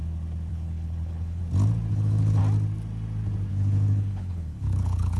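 Truck engine running with a steady low note, pulling harder and louder three times, about two, four and five seconds in, as the truck creeps forward under load.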